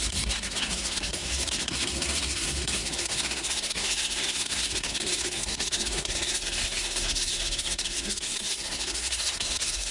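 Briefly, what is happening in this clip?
Sandpaper rubbed by hand along a weathered wooden tool handle, sanding off the old worn finish.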